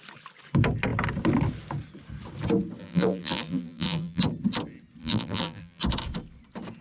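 A freshly landed brook trout flopping and thrashing in a landing net in a canoe, making an irregular string of sharp slaps and knocks, two or three a second.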